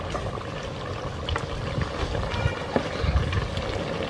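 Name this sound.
boiling pot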